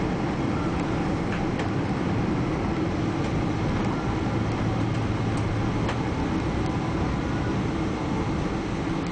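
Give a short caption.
Airliner's jet engines and runway rumble heard from inside the cabin during the landing rollout.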